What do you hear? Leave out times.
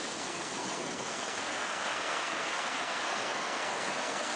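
Rough, storm-driven sea surf.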